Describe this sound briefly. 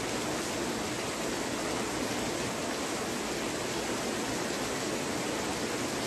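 Heavy rain pouring down steadily, a dense, even hiss that holds the same level throughout.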